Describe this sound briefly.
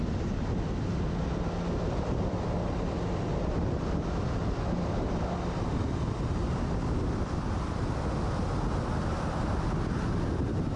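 Heavy wind buffeting the microphone of a motorcycle at road speed, with the engine running steadily underneath.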